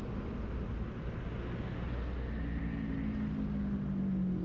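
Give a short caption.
City street traffic heard from a motorcycle: engines of motorcycles and cars running, over a steady low rumble of road and wind noise.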